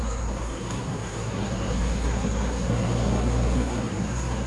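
Low engine rumble of a motor vehicle running nearby, a little louder past the middle, over a steady high-pitched insect drone.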